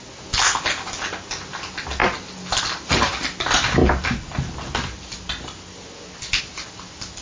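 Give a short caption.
Plastic wrappers of Ritter Sport mini chocolate bars crinkling and crackling in irregular spells as they are torn open and peeled off by hand, with a few soft knocks.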